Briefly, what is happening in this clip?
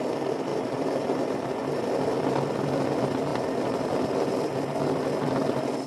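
Gas torch flame burning with a steady rushing noise.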